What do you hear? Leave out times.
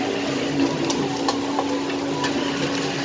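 Meat stir-frying in woks over charcoal stoves.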